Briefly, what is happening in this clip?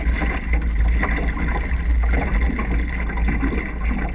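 Wind buffeting the microphone in a steady low rumble, over the general noise of a small boat on the water.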